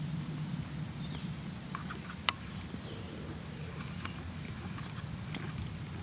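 Horse trotting on sand footing: soft, even hoofbeats over a low rumble, with a sharp click about two seconds in and another near the end.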